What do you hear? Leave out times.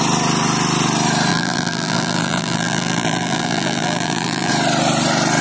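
Agricultural tiller engine running steadily.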